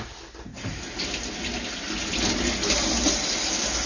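Kitchen sink faucet running as a peeled onion half is rinsed under it. The water comes on about a second in and grows louder over the next couple of seconds, then runs steadily.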